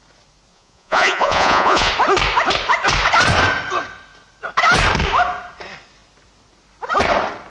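A man's high-pitched, wavering fighting yells, with sharp thuds and whips of blows mixed in. First a run of about three seconds, then two shorter bursts.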